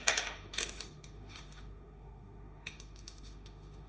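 Short, sharp handling noises close to the microphone: a loud scratchy burst about a third of a second in, a smaller one at about one second, then a few light clicks near the end.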